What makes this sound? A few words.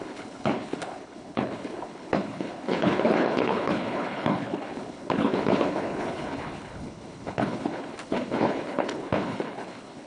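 fireworks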